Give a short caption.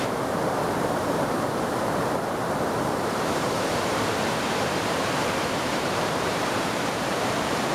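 Rushing water: a river flowing steadily.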